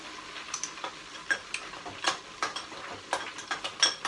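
Whiting fish deep-frying, its oil sizzling steadily, over a run of sharp metal clinks and taps from a utensil in a bowl of tartar sauce, loudest near the end.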